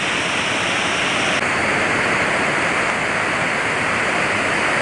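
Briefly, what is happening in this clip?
Mountain river rushing and splashing over boulders in white-water cascades, a loud steady roar that shifts in tone a few times.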